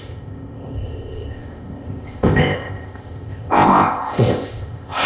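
A man gasping and exhaling hard in three loud, breathy outbursts, about two and a half, four and five seconds in, the loudest at about four seconds. It is his reaction to a mouth burning from extremely spicy noodles.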